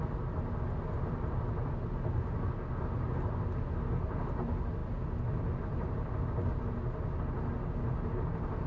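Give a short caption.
Steady, fairly loud low-pitched background noise with a faint even hum, unchanging throughout.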